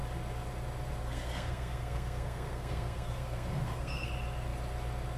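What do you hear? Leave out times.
A steady low hum fills the hall, over which a badminton doubles rally is heard.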